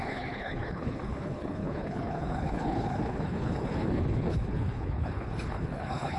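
Go-kart engine running under load as the kart laps, its pitch dipping and rising again through the corners, over a steady rush of wind and chassis noise.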